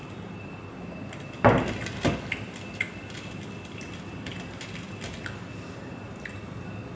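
Fingers tearing flaky Kerala parotta on a stainless steel plate: scattered small clicks and scrapes against the metal, with a louder knock about one and a half seconds in and a few lighter ones just after.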